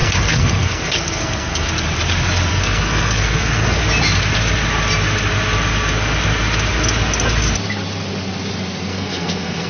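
Mitsubishi Fuso 6x4 dump truck's diesel engine running, heard from inside the cab, with knocks and rattles as the truck rides over a rough gravel road. About eight seconds in, the deep low rumble cuts out abruptly, leaving a thinner, hissier sound.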